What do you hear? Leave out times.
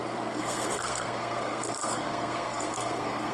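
A person drinking from a glass: a few soft sips and swallows over a steady low room hum.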